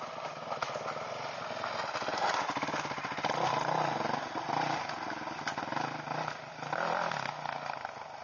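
Enduro motorcycle engine revving as the bike climbs a trail and passes close, loudest about three and a half seconds in, then fading as it rides away. A single sharp knock about six and a half seconds in.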